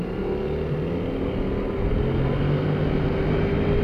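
Kymco Like 200i scooter's single-cylinder engine pulling away and gathering speed, its steady note rising slightly in pitch and growing louder, with rushing wind noise building alongside it.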